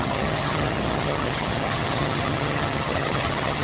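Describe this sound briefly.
Water pouring steadily over a small spillway into a creek, a constant rushing of white water.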